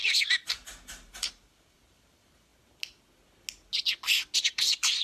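Budgerigar chattering in quick runs of short, high chirps and clicks, falling silent for about two seconds midway, with a single click, then starting up again.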